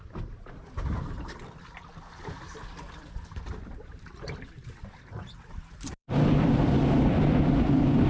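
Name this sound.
motorboat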